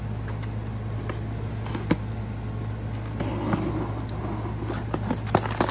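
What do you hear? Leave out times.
Utility knife cutting the packing tape on a cardboard box, heard as a few sharp clicks and scrapes.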